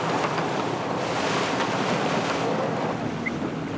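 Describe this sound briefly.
Wind buffeting the microphone over choppy water splashing around small racing sailboats.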